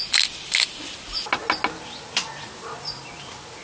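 Salt-and-pepper grinder being twisted over food: two short grinding rasps, then several quick clicks.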